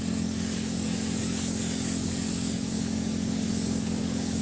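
Paint spray gun hissing as it sprays the truck's hood, the hiss swelling in a few short spells, over the steady hum of a running motor.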